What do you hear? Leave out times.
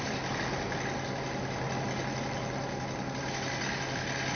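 Wood lathe running steadily with a low hum while a gouge cuts into a spinning wooden spindle. The cutting grows louder for a moment a few times.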